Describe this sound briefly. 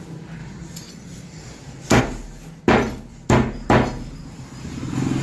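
Meat cleaver chopping a chicken into pieces on a thick round wooden chopping block. The sharp blows come in irregular runs of several chops, with short pauses between the runs.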